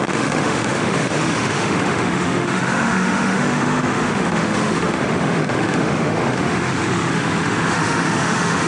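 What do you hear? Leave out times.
Kawasaki Ninja 650's parallel-twin engine running at road speed, its note mostly buried under a steady rush of wind on the microphone and shifting in pitch now and then with the throttle.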